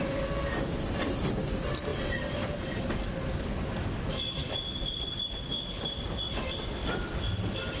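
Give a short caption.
Railroad boxcars and passenger cars rolling past on the rails with a steady wheel squeal.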